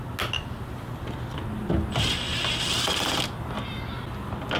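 Cordless impact driver with a 7/32 socket running for about a second and a half, backing out a small bolt, with a rapid rattling rhythm near the end of the run. A few light clicks of the tool and socket come before and after it.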